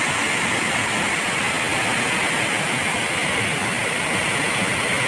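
Waterfall pouring down a rock face into a plunge pool: a steady rushing hiss of falling water that fades in at the very start.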